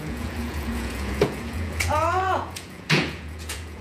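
Recurve bow shot: a sharp snap of the string about one and a half seconds in, a brief voiced exclamation, then a louder thump just after three seconds.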